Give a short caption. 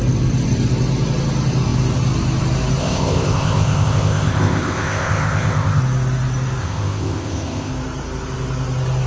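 Ferris Z1 36-inch stand-on mower's engine running steadily while mowing, its drone swelling and fading as the machine moves about the yard.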